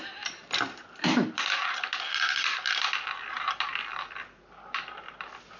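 Ball spun in a tabletop shot-glass drinking roulette wheel, rattling continuously as it runs around the track and dying away about four and a half seconds in, with a sharp click near the end.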